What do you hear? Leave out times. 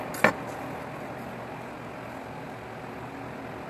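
Crisp charred crust of a wood-fired flatbread crackling as it is pressed and pulled apart by hand.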